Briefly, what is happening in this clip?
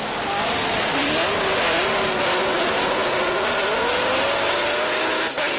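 Judd V8 racing engine in an E36 BMW hillclimb car, running hard at high revs.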